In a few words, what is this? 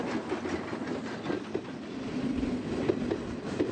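steam train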